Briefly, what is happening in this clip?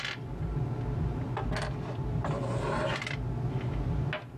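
Hard plastic Littlest Pet Shop figurines and small toy pieces clicking and clattering on a hard tabletop as they are handled: many separate sharp clicks.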